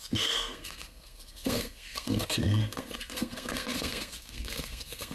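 Cardboard boxes and crumpled packing paper being handled, with irregular crinkling and rustling bursts, and a brief murmur of voice about two and a half seconds in.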